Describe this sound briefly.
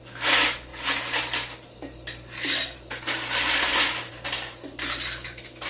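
Ice cubes rattling and clinking as they are scooped out of a countertop ice maker's basket and dropped into a Collins glass, in a run of irregular clattering bursts.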